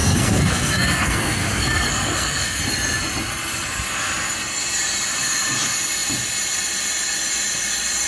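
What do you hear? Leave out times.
Narrow-gauge steam locomotives: steam hissing.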